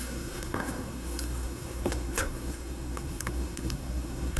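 A few light, scattered clicks and taps of small plywood model parts being handled, over a faint steady hum.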